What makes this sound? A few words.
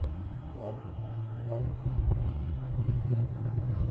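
rumble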